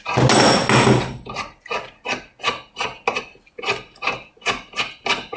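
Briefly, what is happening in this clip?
Metal roller chain from a motorcycle drive clattering as it is handled at the vise, after a joint pin has been pressed out with a chain-breaker tool.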